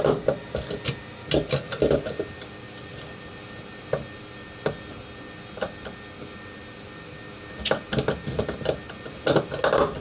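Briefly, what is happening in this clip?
Irregular sharp plastic clicks and taps as the plunger of a Siemens 3TB41 contactor relay is pressed in by hand and released while its contact terminals are checked for continuity.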